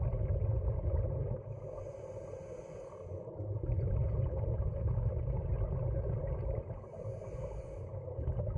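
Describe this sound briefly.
Underwater audio on a scuba dive.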